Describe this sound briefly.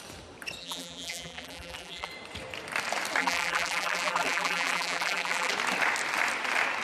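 Table tennis rally: the celluloid ball clicking off bats and table.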